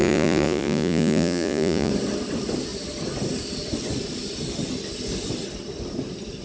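Electric trolley car rolling away along the track, its rumble and low hum fading steadily as it moves off.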